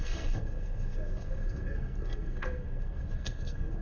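Paper being handled and rustled, with two sharp clicks, one about two and a half seconds in and one about a second later.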